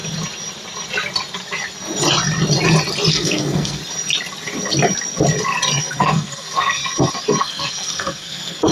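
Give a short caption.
Water running from a hose sprayer on the tap into a laundry tub as a small dog is rinsed and rubbed by hand, with uneven splashing and a few short knocks and slaps.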